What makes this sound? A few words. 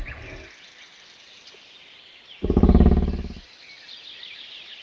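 bison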